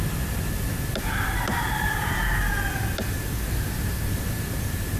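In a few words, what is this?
computer mouse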